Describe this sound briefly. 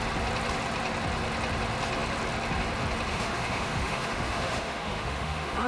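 Steady hum of a hot wall oven's fan running with the oven door open.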